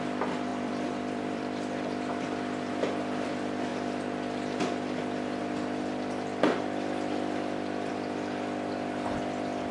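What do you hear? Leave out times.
Steady hum of an aquarium air pump, with water bubbling from the air stone in the tank. A few faint clicks come through.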